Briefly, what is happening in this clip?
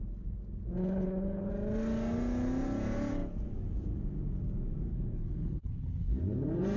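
2015 Mustang GT's 5.0 V8, fitted with long-tube headers and Borla ATAK mufflers, heard from inside the cabin on an autocross run. The engine note rises in about six full-throttle pulls, each dropping away as the driver lifts for braking and turns.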